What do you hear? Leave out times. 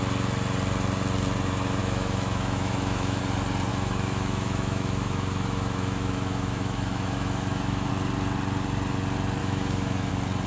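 Gasoline engine of a remote-controlled tracked lawn mower running steadily while the mower works through tall grass.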